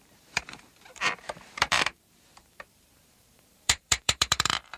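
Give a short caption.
Scattered sharp clicks, taps and short scrapes.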